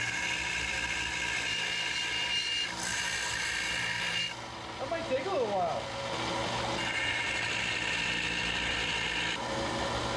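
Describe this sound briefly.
Vertical bandsaw running.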